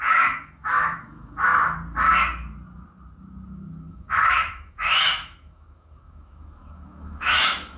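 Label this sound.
laughingthrush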